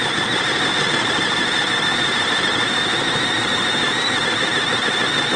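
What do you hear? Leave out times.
Hyper Tough cordless drill running under load, boring a hole in a wooden board with a spade bit: a steady, high-pitched motor whine.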